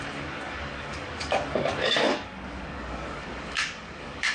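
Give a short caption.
Clinks and knocks of plates and eating utensils at a meal.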